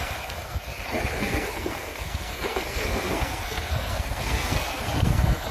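Small waves lapping on a sandy beach, with wind rumbling on the microphone and a stronger gust about five seconds in.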